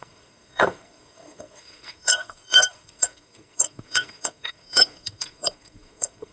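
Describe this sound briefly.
Small metal screws, nuts and washers dropped one at a time into a stainless steel bowl and a glass tumbler, each landing with a short sharp clink, dozens of them in an uneven rhythm.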